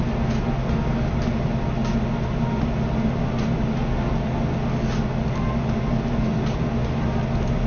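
A steady low hum with several faint, sharp clicks scattered through it.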